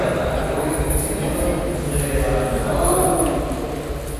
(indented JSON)
{
  "title": "Sri-Kamadschi-Ampal-Tempel, Hamm-Uentrop, Germany - Hindu temple ambience",
  "date": "2022-06-04 13:40:00",
  "description": "We enter the temple through a small room where visitors are asked to please leave their shoes and all leather ware since it means insult to the goddess. Visitors may also wash their hands here. Inside the temple believers walk from shrine to shrine and in prayers many times around one shrine. Some families sit one the ground waiting patiently with their offerings of fruits and flowers for a priest to attend to them. The temple observes a lunch break; so we leave the temple with all other visitors and the doors are locked behind us.\n“When it was completed and inaugurated on 7 July 2002, the Sri Kamadchi Ampal Temple in the city of Hamm (Westphalia) was the largest Dravida temple in Europe and the second largest Hindu temple in Europe after the Neasden Temple in London, which was built in the North Indian Nagara style. It is the only temple of the goddess Kamakshi outside India or South Asia.”",
  "latitude": "51.69",
  "longitude": "7.95",
  "altitude": "65",
  "timezone": "Europe/Berlin"
}